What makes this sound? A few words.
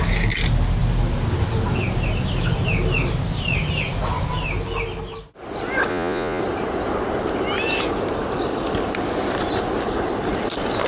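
birds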